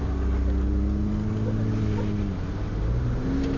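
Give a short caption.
Jeep Wrangler JL Rubicon's engine revving up and down over and over under load as it works through sand on a steep off-road climb, over a continuous low rumble of the drivetrain and tires.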